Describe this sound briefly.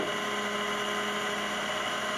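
Traub TNS-26-DGY CNC turning center running: a steady mechanical hum with several high, steady whining tones.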